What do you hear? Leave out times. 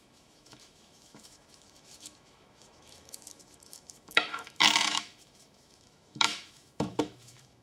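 Coins dropped onto a hard tabletop, clinking and rattling in two short clusters.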